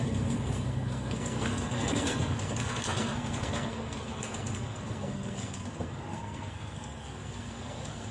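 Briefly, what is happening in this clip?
Mercedes-Benz city bus heard from inside the passenger cabin.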